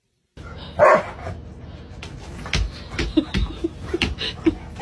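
A dog barks once, loudly, about a second in, then gives a series of short, quieter yips and whimpers among soft clicks.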